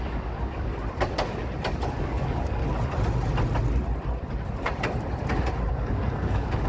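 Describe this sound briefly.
A narrow-gauge railway train running, heard from an open-sided passenger wagon: a steady low rumble with irregular clicks of the wheels over the rail joints.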